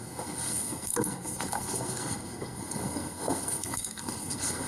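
A few metallic clicks and taps from a hand ratchet and extension being worked on a small engine bolt: one louder click about a second in, and two quick clicks near four seconds.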